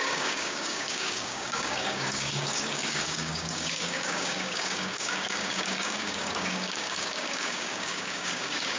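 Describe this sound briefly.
Water running from a tap into a sink, with scattered knocks and clinks of dishes being washed.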